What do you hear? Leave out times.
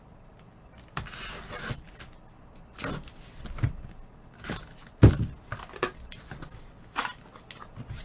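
Cardboard shipping case being opened and unpacked on a table: scattered thumps and knocks as the case and the shrink-wrapped boxes inside are handled.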